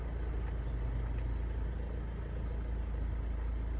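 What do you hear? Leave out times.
A vehicle engine runs steadily with a low rumble.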